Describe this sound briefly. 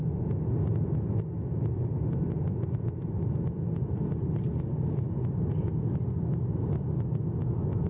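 Steady low rumble of airflow and engine noise inside the cabin of a Boeing 737-900ER, heard from a window seat behind the wing, with the aircraft cruising on its descent toward landing.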